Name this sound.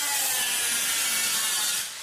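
angle grinder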